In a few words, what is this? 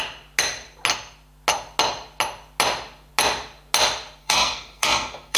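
mallet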